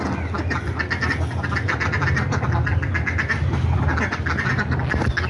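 Several domestic ducks quacking in quick runs of short calls. A single sharp knock about four and a half seconds in.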